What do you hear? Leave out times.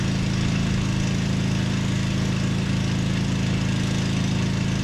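Cub Cadet XT1 riding lawn mower's engine running steadily, with no revving.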